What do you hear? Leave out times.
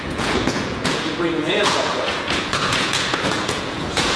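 Scattered thuds of boxing-glove punches and shuffling feet on the ring canvas, with voices in the background.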